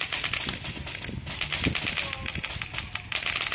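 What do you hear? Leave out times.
Airsoft guns firing on full auto: four bursts of rapid ticking shots, over a low rumble.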